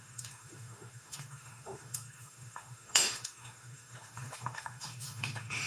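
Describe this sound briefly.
Metal ladle stirring a pot of simmering soup, clinking and scraping against the stainless steel pot.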